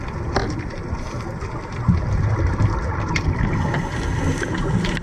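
Underwater ambience: a steady low rumble and hiss with a few short sharp clicks.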